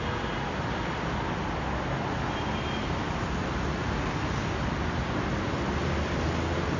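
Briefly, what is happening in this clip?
Steady road traffic from a busy multi-lane street, mostly motorbikes and scooters with cars among them.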